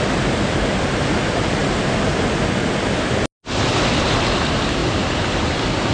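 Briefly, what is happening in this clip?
Rushing mountain stream, water running fast over rocks in a steady, loud rush.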